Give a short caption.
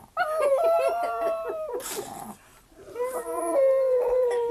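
Chihuahua howling like a wolf: four long, high howls in a row, each wavering and breaking in pitch, with short pauses for breath between them.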